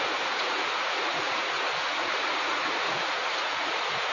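Heavy rain falling steadily, an even, unbroken hiss of a downpour.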